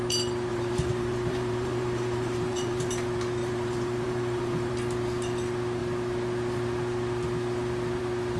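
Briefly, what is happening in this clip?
Italian greyhound puppy eating dry kibble from a bowl: scattered sharp crunches and clicks.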